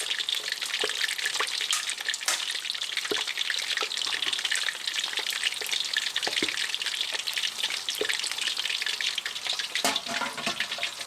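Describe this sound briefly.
Pork pieces deep-frying in hot oil in a wok.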